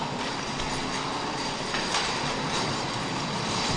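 Small wheels of a serving trolley rolling across a stage floor: a steady rumble with a faint, steady high squeal and a few light ticks.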